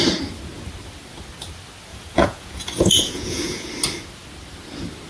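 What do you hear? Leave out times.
Handheld battery spot welder firing as nickel strip is welded onto replacement lithium-ion cells in a Milwaukee M18 pack.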